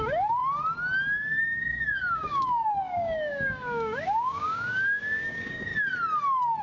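Police car siren wailing, its pitch rising and falling slowly in a cycle of about four seconds, twice over, with the low rumble of the moving car beneath it.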